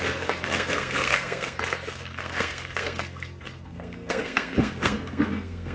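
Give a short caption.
Crinkling plastic snack wrapper as small chocolate-filled biscuits are shaken out of the pouch.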